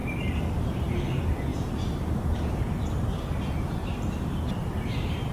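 Birds chirping here and there over a steady low background rumble of outdoor ambience.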